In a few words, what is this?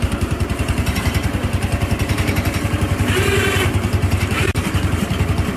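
tractor engine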